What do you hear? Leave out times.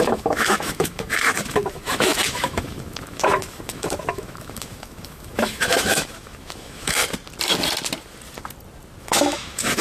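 Deadwood being cut by hand with a blade.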